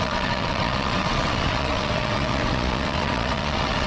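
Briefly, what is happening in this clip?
Fendt 828 Vario tractor's 6.1-litre six-cylinder diesel engine idling steadily.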